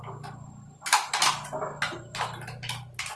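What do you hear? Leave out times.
Irregular metallic clicks and scrapes as thin tin-can strips, used as shims to guide a lip seal in, are handled and shifted against the inside of a steel 4L60E reverse input drum.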